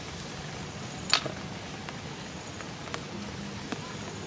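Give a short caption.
Skewered lizards sizzling on a hot flat stone over a wood fire, a steady hiss with scattered crackles and pops from the burning wood.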